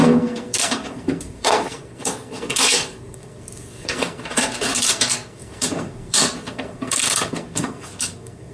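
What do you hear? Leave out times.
Irregular metal clinks and clatter as nuts and the sheet-metal top cover of a Toyota Prius hybrid battery pack are handled.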